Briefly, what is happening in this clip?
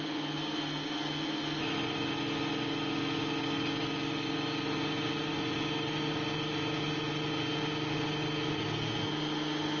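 Tabletop CNC mill (KitMill RZ300/420) milling acrylic: a steady spindle whine over a hiss of air from the blower nozzle.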